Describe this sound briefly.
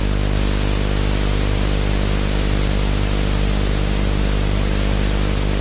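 Steady electrical buzz and hiss from a camcorder recording with its microphone unplugged: a hum with many evenly spaced overtones over a constant hiss, and no room sound.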